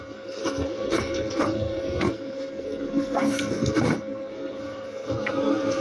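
Bedsheets and a blanket being handled as a bed is made: fabric rustling and brushing with irregular sharp knocks and soft thumps, over a steady hum.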